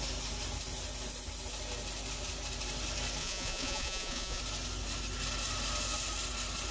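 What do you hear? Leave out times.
Bandsaw running and resawing a small piece of plum wood: a steady machine drone with a constant high hiss that does not let up as the blade cuts through.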